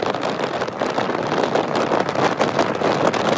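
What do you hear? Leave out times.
Wind rushing over the microphone on a moving motorcycle at road speed, with the motorcycle's engine running steadily underneath.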